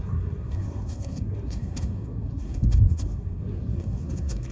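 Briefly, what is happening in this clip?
A knife faintly scraping as it peels an Asian pear, with a couple of low bumps.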